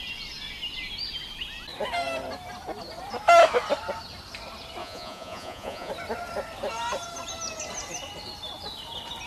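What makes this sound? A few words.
birds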